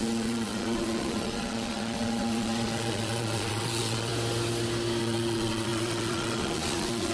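Hydraulic power unit of a scrap metal baler running: electric motors and hydraulic pumps giving a steady humming drone, whose tone changes about two and a half seconds in.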